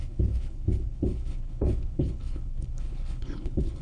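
Dry-erase marker writing on a whiteboard: a series of short, separate strokes, about two a second, as letters are drawn.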